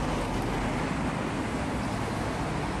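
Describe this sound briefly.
Steady road traffic noise: passing cars with a low engine rumble under an even hiss.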